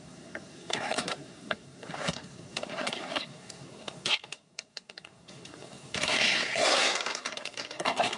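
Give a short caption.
Water running down a plastic rain-gutter slide.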